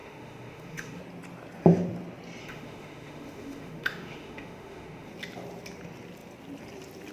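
Curry dripping from a bowl onto rice, then a bare hand squishing and mixing rice and curry on a steel plate, with small wet clicks. One sharp thump about one and a half seconds in is the loudest sound.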